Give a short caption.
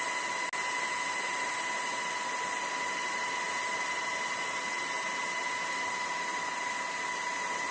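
Steady engine noise heard from inside the aircraft doing the filming: an even rush with a constant high whine.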